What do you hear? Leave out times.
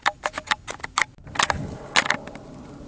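Handling noise from a small action camera being moved and repositioned.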